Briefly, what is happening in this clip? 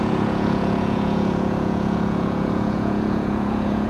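An engine running steadily.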